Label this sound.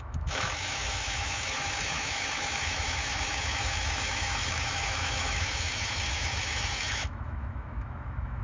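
power ratchet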